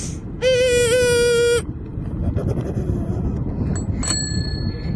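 Child's bicycle in motion, with a steady low rumble of rolling and wind. About half a second in, a loud, steady, high-pitched tone sounds for about a second and stops abruptly. Near four seconds there is a light click and a short metallic ding.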